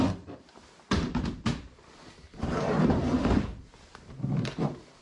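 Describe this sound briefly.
Clear plastic tackle boxes being lifted, slid and set down on a boat's deck.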